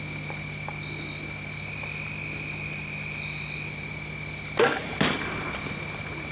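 A bow shot at a doe: one loud, sharp snap of the bowstring released a little past halfway through, then a second, softer smack about half a second later as the arrow strikes the deer. A steady, pulsing chorus of insects goes on underneath.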